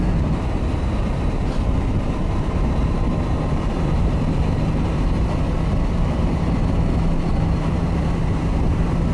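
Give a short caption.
Kawasaki Versys 1000 SE's 1,043 cc inline-four engine running at a steady pitch on the move, under a heavy wind rumble.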